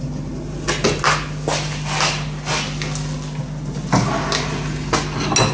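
A series of metallic clinks, knocks and scrapes from a manual UB100 bar bender as a 10 mm hot-rolled steel round bar is bent cold in its dies and handled, starting about half a second in.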